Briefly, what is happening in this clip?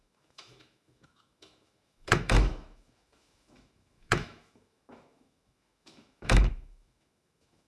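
Kitchen cupboard doors being banged open and shut one after another.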